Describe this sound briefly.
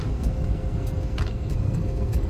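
Steady low rumble of a moving vehicle.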